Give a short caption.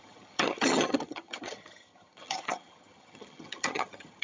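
Metal tools and parts clinking and knocking on a motorcycle front fork leg while the snap ring that holds its oil seal is worked out. The sounds are scattered.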